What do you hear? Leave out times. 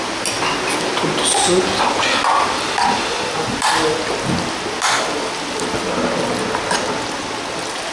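A metal utensil clinking against a square stainless steel pot as food is stirred and mixed in it: about eight sharp, ringing clinks at uneven intervals.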